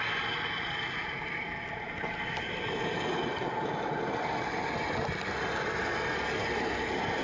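HO-scale model train running along the track, a steady mechanical running sound of the locomotive and wheels on the rails, with a few held tones over it.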